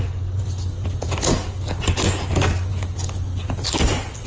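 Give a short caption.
Glossy slime being handled by hand.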